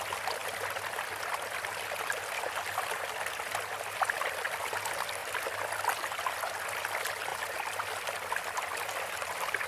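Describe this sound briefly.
Running water babbling steadily, with many small splashes and drips.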